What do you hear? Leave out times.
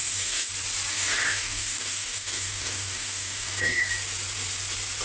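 Sliced onions frying in oil in a metal kadai: a steady sizzle, with the spatula repeatedly scraping and knocking against the pan as the onions are stirred toward browning.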